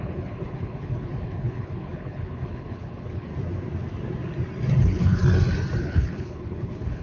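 Car driving, heard from inside the cabin: a steady low rumble of engine and road noise that grows louder about four and a half seconds in.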